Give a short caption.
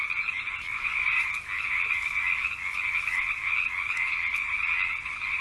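A dense chorus of many frogs calling at once, a continuous high-pitched calling that holds steady without a break.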